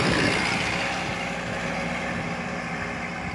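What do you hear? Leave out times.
A 1918 vintage fire engine drives past, sounding its horn in two long notes.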